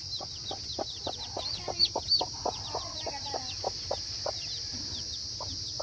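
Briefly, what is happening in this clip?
Domestic chicks peeping rapidly and continuously while a hen clucks low now and then, over a steady high hiss.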